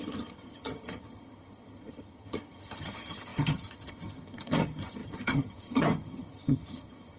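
Thumb screws being loosened and the steel side panel of a Scythe Gekkou PC case being slid off, giving a string of scattered metal clicks and knocks, the loudest about five and a half seconds in.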